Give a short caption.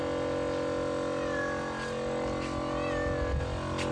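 A steady machine-like hum made of several held tones.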